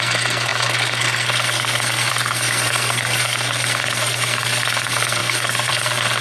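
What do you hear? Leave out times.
Metal lathe running with a cutting tool fed into the spinning pulley: a steady low motor hum under the even hiss of the cut.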